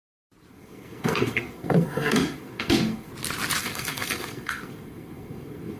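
Handling noise from an aerosol whipped cream can: a few sharp clicks and knocks, then about a second of dense rattling, and one more click.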